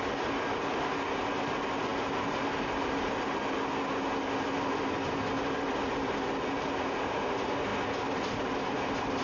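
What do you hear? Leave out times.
Tobu 5700 series electric train running at a steady speed, heard from inside the front car: a steady hum from the motors with a few held tones over the running noise. Now and then the wheels click over rail joints.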